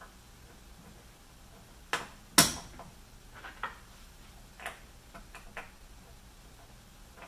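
Scattered clicks and knocks of small metal parts being handled and fitted on a CNC router kit's frame, with one sharp loud knock about two and a half seconds in and a few lighter taps after it.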